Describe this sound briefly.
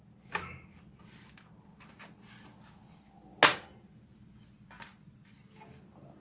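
Hard plastic parts of a toy spring airsoft rifle being handled and fitted together.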